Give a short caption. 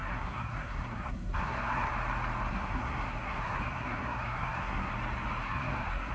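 Heavy rain falling, a steady hiss with a low hum beneath it.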